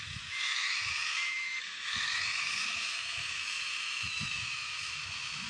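Radio-controlled Liebherr LR 632 hydraulic track loader model's motors and hydraulic pump whining steadily as it digs into the dirt and lifts its bucket, with low knocks and two short beeps in the first couple of seconds.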